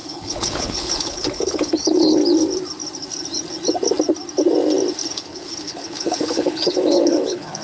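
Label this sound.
pigeon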